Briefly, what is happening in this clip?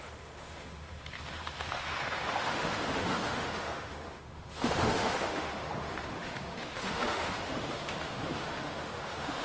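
Sea waves washing in.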